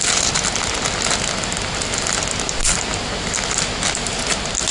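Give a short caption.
Thin plastic packaging crinkling and rustling in the hands as a small zip-lock bag of phone-repair tools is pulled open.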